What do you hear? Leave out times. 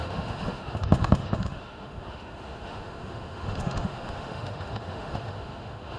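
An unpowered downhill gravity car rolls at speed over asphalt: steady wheel and rushing-air noise that swells and fades on the runs. The car body rattles and knocks over bumps.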